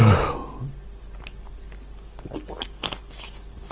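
A man's short voiced sigh sliding down in pitch, then a scatter of small wet clicks and smacks from his mouth close to the microphone.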